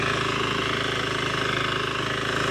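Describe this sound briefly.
Mini power tiller's engine running steadily under load, its rotary tines churning dry soil.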